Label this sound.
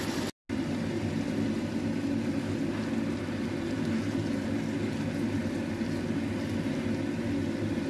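fan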